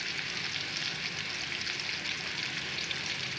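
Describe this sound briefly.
Pork liver slices sizzling in hot oil in a pan: a steady crackling fry that eases slightly in loudness.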